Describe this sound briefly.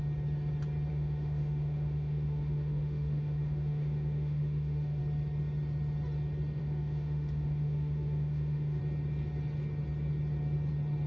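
Steady cabin drone of a McDonnell Douglas MD-90 taxiing, heard from inside the cabin: its tail-mounted IAE V2500 turbofans run at low taxi power as an even hum over a low rumble.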